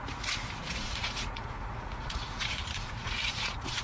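Paper till receipts rustling as they are leafed through and sorted by hand: a string of faint, crisp, irregular rustles.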